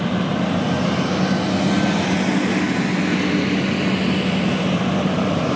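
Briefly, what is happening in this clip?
Large mining haul trucks' diesel engines droning steadily as they drive by, with a strong steady low tone.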